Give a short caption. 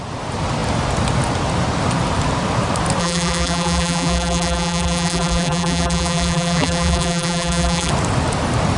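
Wood campfire burning with a faint steady hiss and a few sharp crackling pops.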